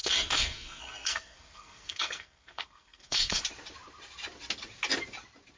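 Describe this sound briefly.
Woodworking on a pallet-wood sofa.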